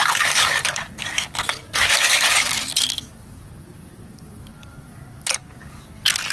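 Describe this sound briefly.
Seashell halves clinking and scraping against each other and a steel basin as a hand stirs through them under water, with water sloshing and dripping. It comes in bursts with short quiet pauses between them.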